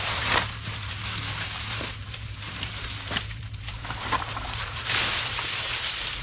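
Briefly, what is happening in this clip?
Cut tree limbs and brush being handled and dragged, crunching and rustling through dry leaves and twigs in waves, over a steady low hum.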